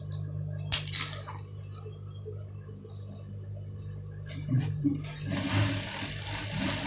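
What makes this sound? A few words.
sewing machine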